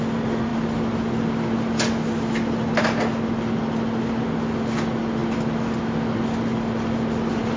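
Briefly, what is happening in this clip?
Short clinks and knocks of copper tubing being handled, about six of them.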